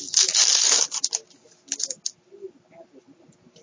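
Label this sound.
card pack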